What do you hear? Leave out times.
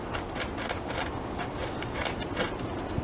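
Beaver gnawing a fallen tree limb: sharp, crisp crunching clicks as its incisors bite into the wood.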